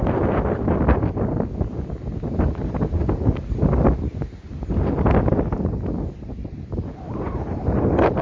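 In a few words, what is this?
wind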